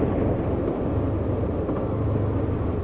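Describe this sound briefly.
Honda VFR800's V4 engine running under way, mixed with rushing wind noise.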